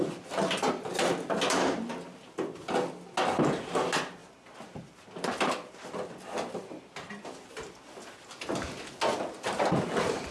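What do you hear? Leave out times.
Sheet-metal electric furnace cabinet being worked loose and shifted: irregular clunks, knocks and scrapes of metal against the floor and fittings, with a few louder, longer scrapes.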